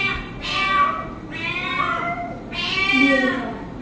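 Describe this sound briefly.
A cat meowing repeatedly.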